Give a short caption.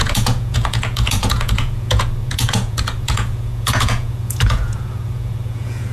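Typing on a computer keyboard: a few scattered keystrokes.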